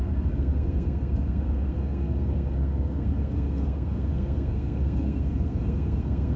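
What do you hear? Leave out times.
Airbus A320 cabin noise during takeoff and climb-out: the jet engines at takeoff thrust give a loud, steady, heavy rumble, heard from a window seat over the wing.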